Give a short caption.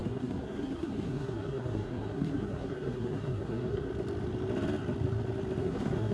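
Dirt bike engines running on the move, the revs rising and falling with the throttle.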